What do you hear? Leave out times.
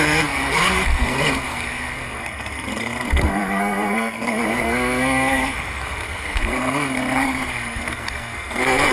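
Suzuki RM125 two-stroke motocross engine, heard from the rider's helmet, revving up and falling back again and again as the bike accelerates, shifts and slows around a dirt track. Wind noise runs under it, with a few short knocks.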